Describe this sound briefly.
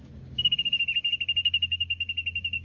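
Ashy drongo singing.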